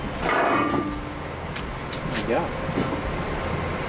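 A loose steel forklift tine clanks once against the concrete and the steel fork frame about half a second in, with a short ring after it.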